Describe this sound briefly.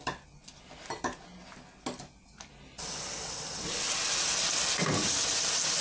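A few faint clicks of a spoon against a glass bowl as chopped tomato and sauce are stirred.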